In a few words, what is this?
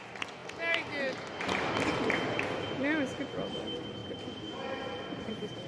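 clapping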